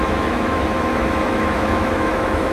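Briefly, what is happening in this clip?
Class 197 diesel multiple unit running slowly past at close range.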